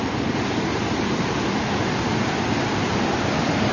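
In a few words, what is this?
waterfall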